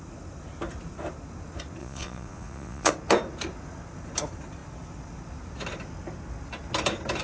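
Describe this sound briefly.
Metal clicks and knocks from a travel trailer's folding metal entry steps as their adjustable legs are repositioned: scattered sharp knocks coming in short clusters.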